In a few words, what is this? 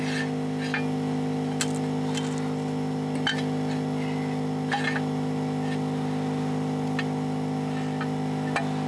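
machine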